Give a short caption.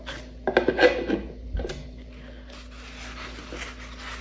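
Cardboard core of a toilet paper roll being crushed, twisted and torn out by hand.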